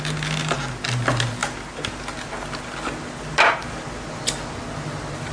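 Handling noise from a small JBL GO2 Bluetooth speaker turned over in the hands: light rustles and scattered clicks, with one sharp click about three seconds in.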